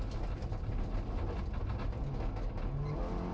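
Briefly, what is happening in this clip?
Mitsubishi Lancer Evo V rally car's turbocharged four-cylinder engine, heard from inside the cabin at stage pace. The engine pitch repeatedly climbs and drops back as it is driven hard through the gears and lifts for corners, over steady road and tyre noise.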